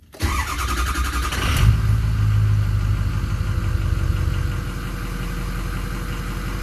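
Ford 6.0L Power Stroke V8 turbo diesel in a 2007 F-350 cranked over by the starter for about a second and a half, firing up about one and a half seconds in, running a little higher for a few seconds, then settling to a steady idle, heard from inside the cab.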